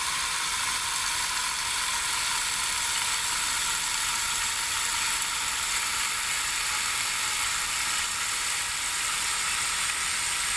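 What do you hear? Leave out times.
Magic Chef 20-pound washer filling with water for the rinse: a steady hiss of water running into the tub.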